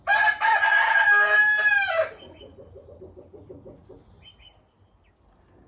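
A rooster crowing once, loud and about two seconds long, held on one pitch before falling away at the end, followed by a quieter run of quick, low pulses for about two seconds.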